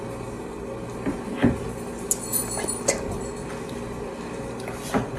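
Small plastic Ultraman action figure being handled and fiddled with: a few light clicks and taps of its plastic parts, bunched in the middle, with a brief high squeak about two and a half seconds in, over a faint steady hum.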